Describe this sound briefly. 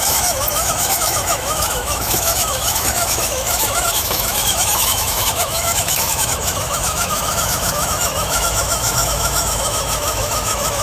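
Axial SCX10 RC crawler's electric motor and geartrain whining, the pitch wavering up and down with the throttle as it crawls slowly.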